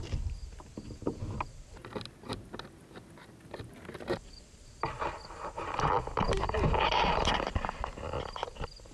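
Small clicks and taps of plastic scoring spotters being pushed into bullet holes in a paper target. A single sharp crack comes about five seconds in, followed by a louder stretch of noise.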